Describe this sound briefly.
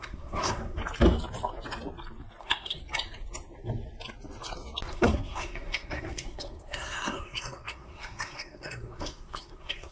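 Two people eating rice and chicken curry with their hands: close, wet chewing and mouth clicks, many short smacks in quick succession, with fingers mixing rice on steel plates.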